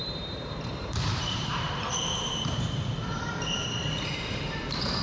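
A volleyball rally in an echoing sports hall: the ball is struck with sharp smacks about half a second in and again near the end, shoes squeak briefly on the court floor in between, and crowd chatter runs under it all.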